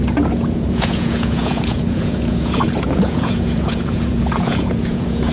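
A small fishing boat's steady low drone with a constant hum, and a few light clicks and taps as a small metal jig and its hooks are handled on an ultralight spinning rod.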